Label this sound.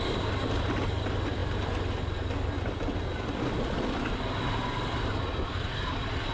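engine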